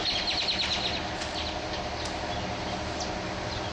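A bird calling: a quick run of about eight high chirps in the first second, then scattered faint chirps over a steady outdoor background.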